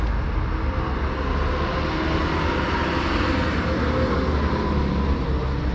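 City street traffic noise, swelling as a vehicle passes by in the middle.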